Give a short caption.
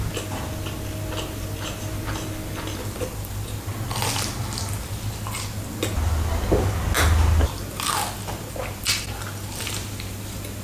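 Close-up eating sounds of crispy KFC fried chicken: bites and chewing with irregular crisp crunches.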